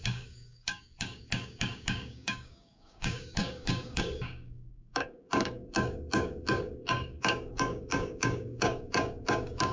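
Hammer tapping a part of a slurry tanker's vacuum pump back into its seat so the bolts can take hold: a string of sharp, ringing metal knocks. The knocks are scattered at first, then from about halfway settle into a steady run of about three a second.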